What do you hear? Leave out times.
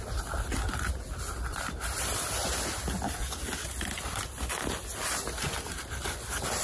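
Cloth seat being handled and pulled over the ends of a wooden stick stool.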